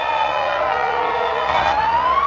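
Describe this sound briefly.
Several fire engine sirens wailing at once, their slow rising and falling glides overlapping.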